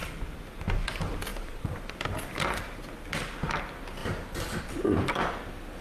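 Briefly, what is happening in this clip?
Handling noise from a person sitting back down close to the recording device: scattered faint clicks, taps and rustles.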